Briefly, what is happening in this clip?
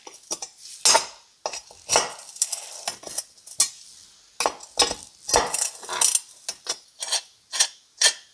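Light metallic clicks and clinks of a small open-end wrench working brass nuts loose on the terminal posts of a rusty steel hotplate ring.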